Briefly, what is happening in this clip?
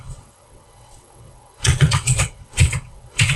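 Typing on a computer keyboard: two short runs of keystrokes.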